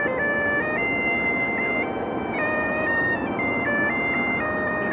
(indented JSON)
{
  "title": "North Dock, Dublin, Ireland - A bag pipe on my pocket",
  "date": "2014-03-17 16:51:00",
  "description": "A bagpipe player makes a pleasant pad that spruce up the Samuel Beckett bridge's soundscape a couple of hours after Saint Patrick's parade.\nOther points of this soundwalk can be found on",
  "latitude": "53.35",
  "longitude": "-6.25",
  "altitude": "6",
  "timezone": "Europe/Dublin"
}